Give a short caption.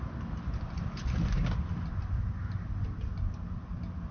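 Outdoor ambience under a low steady rumble.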